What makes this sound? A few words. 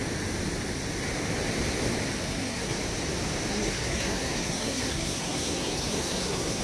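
ocean waves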